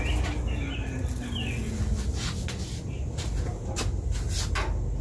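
Sharp clicks and knocks of metal as a beer-can chicken on its stand is set onto the grates of a propane gas grill, with a few bird chirps in the first two seconds.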